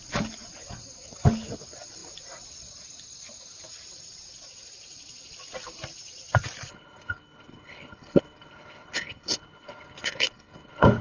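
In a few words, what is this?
wood chopping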